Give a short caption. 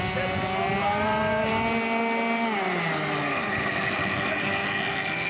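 26cc two-stroke gas engine of a radio-control model powerboat running at high revs, with a high, saw-like whine.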